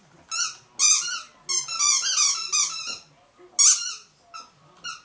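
12-week-old Stabyhoun–Wetterhoun cross puppy whining: a string of high, wavering whimpers in short bursts, one run stretching over about a second and a half.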